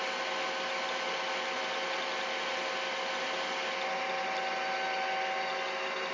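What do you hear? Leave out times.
Metal lathe running with its gears whining steadily while the tool turns a soft structural steel rod under power feed.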